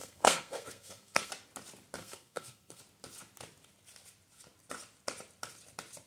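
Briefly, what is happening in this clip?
A deck of tarot cards being shuffled by hand: a long run of quick, soft card slaps and flicks.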